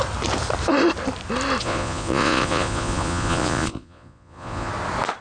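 A firework artillery shell lit on a person's chest: people yell out as the fuse sparks, then a single sharp crack about three and a half seconds in, after which the sound drops almost to nothing; a second sharp click comes near the end.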